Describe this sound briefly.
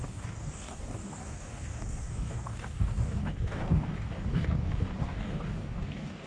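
Kayak moving on a slow river: water sloshing along the hull and small paddle splashes.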